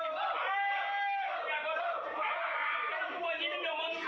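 Men's voices shouting and whooping in reaction to a rap-battle punchline, with long drawn-out cries about a second in.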